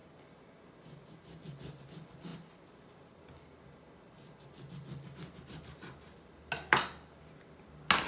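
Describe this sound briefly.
Handling noises of cutting a lemon on a glass cutting board: a few sharp knife and glass knocks and clinks, with softer scraping in between.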